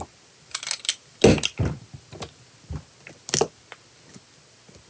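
Scattered light clicks and taps from a craft pick-up tool lifting adhesive gems off their sheet and pressing them onto a paper card, with one sharper knock about one and a half seconds in.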